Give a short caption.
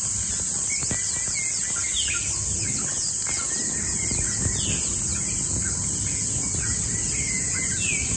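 Dawn ambience: a steady high-pitched drone of insects, with short bird chirps scattered throughout.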